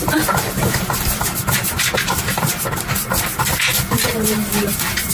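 Irregular clicks and light knocks of black cylindrical legs being twisted by hand into a wooden slatted bed frame.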